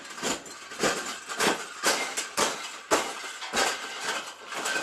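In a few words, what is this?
bird cage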